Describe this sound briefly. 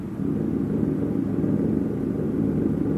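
Two rubber bouncy balls tied together with a rubber band, spinning and rolling on a hardwood floor.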